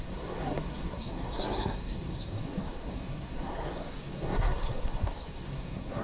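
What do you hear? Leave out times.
Outdoor lakeside ambience with a low rumble and a few soft rustles.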